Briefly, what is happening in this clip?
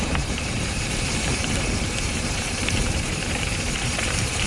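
Wind buffeting an action camera's microphone while a mountain bike is ridden, mixed with tyre and trail rumble: a loud, steady, low rushing noise.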